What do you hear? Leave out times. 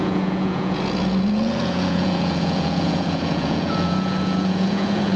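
Heavy diesel engines of a Caterpillar D6R crawler dozer bogged in mud and an excavator working beside it, running steadily with the engine note rising and falling several times. A few short high beeps of a backup alarm sound now and then.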